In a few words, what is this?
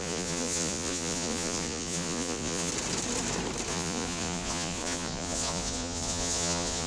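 rain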